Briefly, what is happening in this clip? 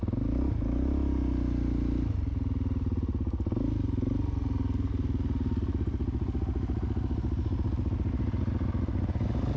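Dual-sport motorcycle's single-cylinder engine running under way on a dirt trail, its pitch rising and falling with the throttle.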